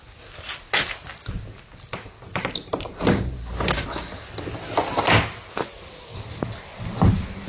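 Side door of an enclosed car trailer being unlatched by its recessed ring handle and swung open: a series of separate clicks and knocks, the loudest about two-thirds of the way through.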